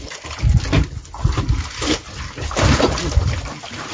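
Irregular knocks and thumps with water splashing around a small fishing boat.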